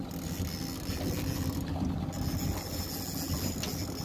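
Boat motor running steadily with a low drone.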